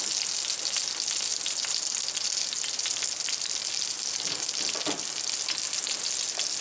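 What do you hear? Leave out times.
Pork longganisa sausages frying in their own rendered fat and a little oil in a nonstick pan: a steady sizzle thick with small pops. The water has cooked off and the sausages are browning.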